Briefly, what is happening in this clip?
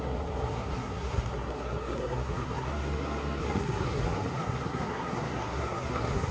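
Heavy diesel dump truck engine running steadily.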